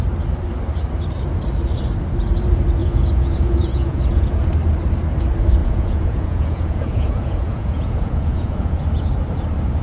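Outdoor ambience: a steady low rumble, with faint short bird chirps throughout and a faint low hum for a few seconds near the start.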